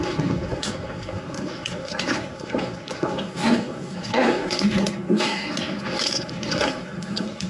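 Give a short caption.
Cooking at a wood-fired hearth: scattered clicks and knocks of metal pots and utensils.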